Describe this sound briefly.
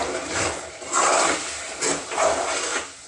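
Steel ladle scraping and stirring around a steel kadai of wet masala, in a run of repeated scraping strokes.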